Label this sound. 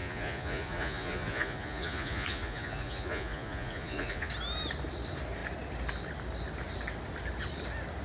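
insects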